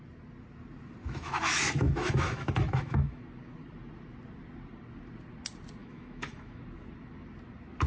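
A Glorious Lube Station being taken apart by hand: its plates scrape and clack against each other for about two seconds, with several sharp knocks. A few light clicks follow, and there is one firmer knock near the end.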